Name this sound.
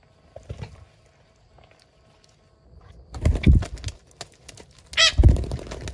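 bird wings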